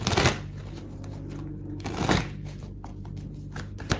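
A deck of oracle cards being shuffled by hand: a short burst of shuffling near the start and another about two seconds in, with light card ticks between.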